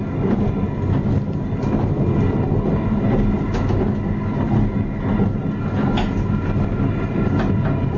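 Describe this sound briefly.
Ascensor El Peral funicular car running on its rails.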